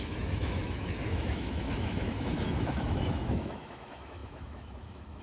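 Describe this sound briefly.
Long freight train of covered goods wagons rolling past close by: steady, loud noise of wheels running over the rails.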